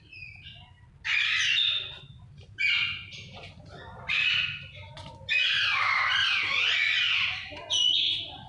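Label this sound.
bird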